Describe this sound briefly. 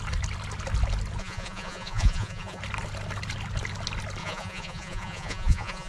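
Water trickling and splashing steadily into a garden koi pond, over a steady low hum.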